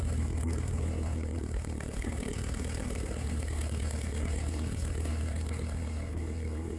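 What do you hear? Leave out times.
Engine of a small machine running steadily at close range as it moves a trailer.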